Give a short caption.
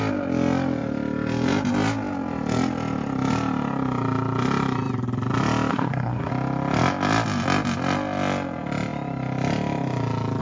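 Motor scooter engine revved hard again and again, its pitch swinging up and down.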